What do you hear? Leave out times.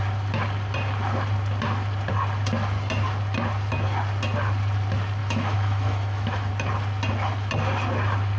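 Chicken thigh pieces sizzling and bubbling in a reducing fish sauce and sugar glaze in a nonstick frying pan, as the chicken browns. Wooden chopsticks stirring the pieces make irregular clicks and knocks against the pan. A steady low hum runs underneath.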